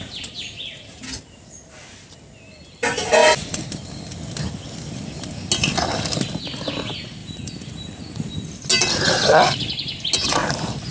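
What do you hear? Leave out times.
Egg and brinjal curry sizzling in a hot aluminium pot as water is poured in and a steel spatula stirs it, with sharp metal clinks.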